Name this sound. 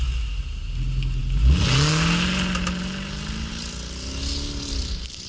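car exhaust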